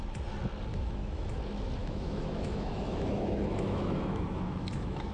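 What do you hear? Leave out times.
Road noise during a ride: a steady rumble of wind and tyres.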